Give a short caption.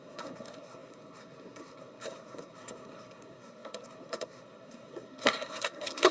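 Hands routing cables through a steel PC case.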